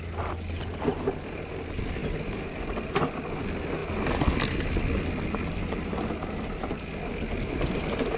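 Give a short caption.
A 2021 Giant Trance X 29 3 mountain bike riding down a dirt trail: tyres rolling over dirt, the bike rattling and clattering, and wind on the microphone.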